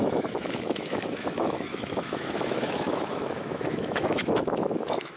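Steady rush of wind on the microphone with a rattling clatter as the camera is carried over rough asphalt, quieting a little near the end.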